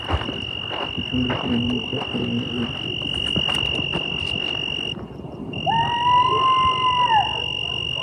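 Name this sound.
cricket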